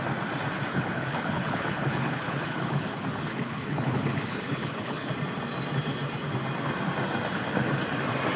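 Steady tyre and wind noise of a car at about 60 mph, mixed with an intermodal freight train running alongside at the same speed.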